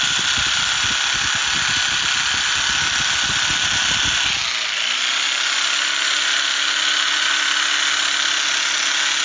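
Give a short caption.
Makita-bodied percussive massager (a modified power tool) running steadily while pressed against a person's upper back and shoulder.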